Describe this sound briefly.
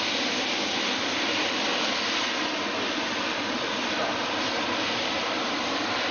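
Helium gas rushing out of an MRI magnet's quench vent pipe during a magnet quench.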